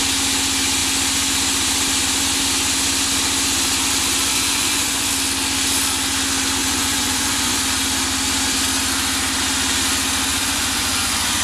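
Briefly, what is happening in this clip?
Large vertical band saw running steadily as a teak log is fed through and sawn lengthwise.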